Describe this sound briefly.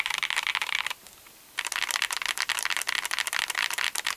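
Fast, continuous typing on a Monsgeek M2 mechanical keyboard with a polycarbonate plate, Domikey Deep Sea linear switches and Domikey Fading Cherry-profile keycaps.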